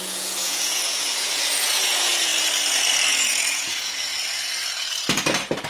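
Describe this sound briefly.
Angle grinder grinding steel around the welded shaft of a lawn roller.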